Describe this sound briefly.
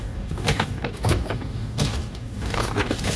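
Paper takeaway bag and cardboard drink carrier being handled: scattered rustles and light knocks of paper and cardboard.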